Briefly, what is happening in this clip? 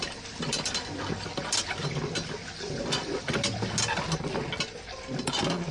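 Miniature homemade hand water pump being worked by its straw lever, giving irregular plastic clicks and rattles.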